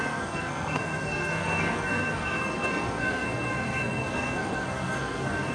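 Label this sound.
crossing bell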